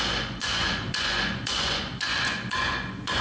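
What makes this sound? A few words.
hammer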